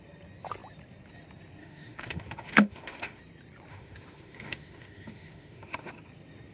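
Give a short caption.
Hands working in shallow water and a plastic bucket: scattered light splashes and knocks.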